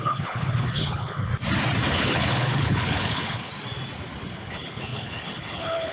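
Street traffic noise, with a vehicle passing more loudly about one and a half seconds in.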